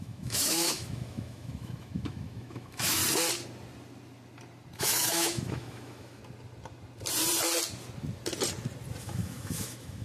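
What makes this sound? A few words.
cordless drill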